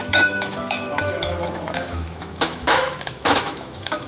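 Wooden spatula stirring and knocking against a stainless steel saucepan, with several sharp knocks, while mustard seeds, curry leaves and dried red chilies fry in hot oil for a tempering.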